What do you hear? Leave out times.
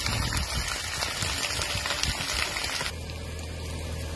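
Dry grass and brush burning, a steady dense crackle of small pops.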